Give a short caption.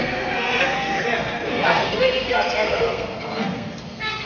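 Badminton rackets hitting a shuttlecock in rallies.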